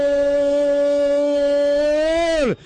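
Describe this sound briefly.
A football radio commentator's long held goal cry, 'goooool', sung out on one unbroken high note.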